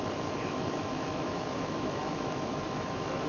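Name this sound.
ambient noise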